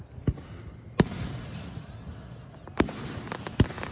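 Aerial fireworks going off: four loud bangs spread through the few seconds, with several smaller pops in between near the end.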